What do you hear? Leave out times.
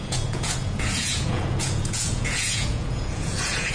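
Steel spoon stirring thick, wet oat batter in a plastic bowl, scraping against the bowl and mixing in milk: a series of uneven swishing, scraping strokes.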